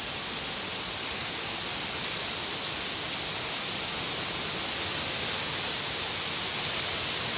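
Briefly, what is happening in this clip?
Torrent of muddy floodwater rushing and churning: a loud, continuous, even roar with a strong high hiss and no breaks.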